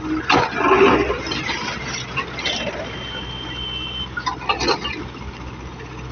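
JCB tracked excavator's bucket digging into a pile of gravel sub-base: a sharp knock as the teeth bite in, then stones clattering and clinking as the bucket drags and fills, with more clinks a few seconds later, over a steady low engine hum.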